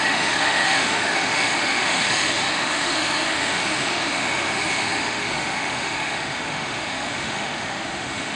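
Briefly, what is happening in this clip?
Boeing C-17 Globemaster III's four Pratt & Whitney F117 turbofans running at taxi power as the aircraft rolls past: a loud, steady jet roar with a high whine whose pitch bends slowly.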